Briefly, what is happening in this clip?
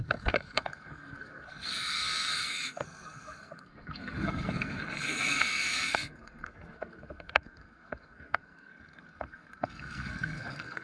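Scuba diver breathing underwater through a regulator.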